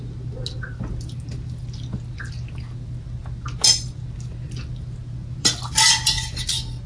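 Wire spider strainer clinking against a stainless steel pot and foil pan as vegetables are scooped out of broth: faint small taps, one sharp click about four seconds in, and a cluster of ringing metal clinks near the end.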